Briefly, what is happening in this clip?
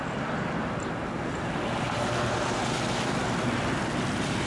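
Jet engines of a Garuda Indonesia Airbus A330 landing in the rain.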